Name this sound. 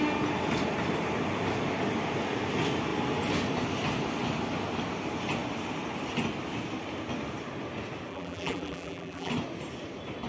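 train horn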